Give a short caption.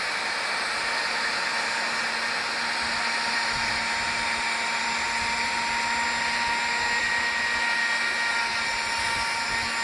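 Ryobi plunge router running steadily while cutting a scarf bevel in plywood in a scarf jig. Its whine dips and shifts slightly in pitch a few times as the bit bites into the wood.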